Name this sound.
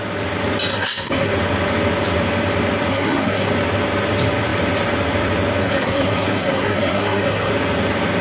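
spoon and pan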